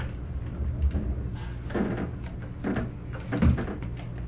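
A few faint, scattered knocks and clicks over a low steady electrical hum.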